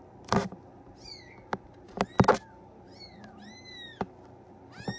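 A three-week-old Bengal kitten mewing, about four high, thin mews that rise and fall in pitch. Several sharp knocks, the loudest sounds in the clip, come about half a second in and around two and a half seconds in.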